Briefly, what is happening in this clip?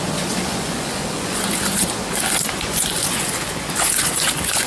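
Kitchen handling sounds: a spatula tapping and scraping in a glass bowl of custard.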